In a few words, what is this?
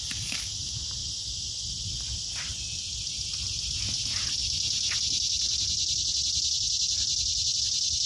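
insects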